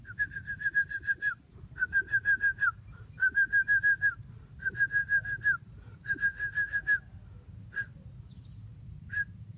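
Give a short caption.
A person whistling to call a dog.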